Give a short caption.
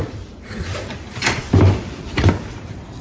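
A back door being unlocked and opened: a string of clicks and knocks from the lock and latch.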